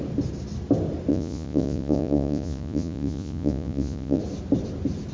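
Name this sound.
whiteboard marker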